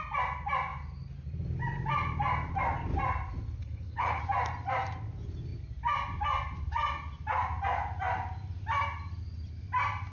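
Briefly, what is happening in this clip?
A dog barking repeatedly in quick runs of three or four short barks, over a steady low hum.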